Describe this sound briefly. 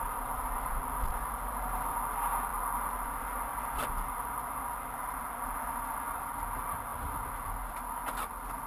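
Steady motorway traffic noise heard from inside a car stopped in traffic, with other vehicles passing alongside and a few short, sharp clicks.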